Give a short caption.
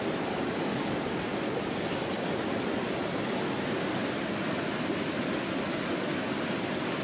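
Steady rushing outdoor noise at an even level throughout, with a few faint clicks here and there.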